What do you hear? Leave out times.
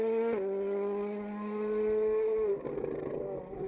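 2017 Ford Fiesta WRC rally car's 1.6-litre turbocharged four-cylinder engine driven hard on a test stage. The engine note climbs repeatedly and drops sharply at each gearshift, with lifts and pickups for the corners.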